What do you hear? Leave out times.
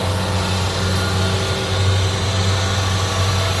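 Kubota DC-68G rice combine harvester's diesel engine running steadily while harvesting rice: a continuous low drone with steady higher hums over it.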